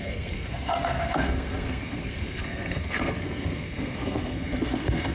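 A handful of light, scattered clicks and knocks from a wooden nest box being handled, the sharpest about a second in and near the end.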